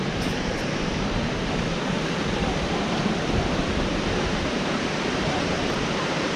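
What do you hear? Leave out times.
Waterfall pouring into a rock-walled pool, a steady even noise of falling water.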